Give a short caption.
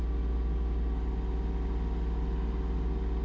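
Kubota U27-4 mini excavator's diesel engine running steadily, heard from inside the cab.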